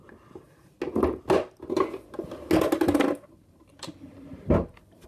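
Small objects being handled: scattered clicks and knocks, a quick rattling run of clicks about halfway, and a low thump near the end, as makeup items are picked up and put down.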